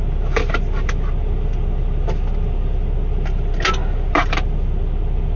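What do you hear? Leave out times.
Steady low rumble of a commercial truck's idling engine, heard inside the sleeper cab. Occasional short clicks and knocks of things being handled sound over it.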